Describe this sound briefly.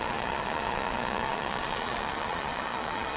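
Heat gun running steadily, its fan and hot air making a constant rushing noise that holds one level, as it blows onto a titanium bar to heat it.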